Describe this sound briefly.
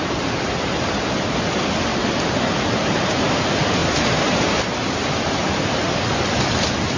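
A steady rushing hiss of noise with no pitch or rhythm, like heavy rain or falling water.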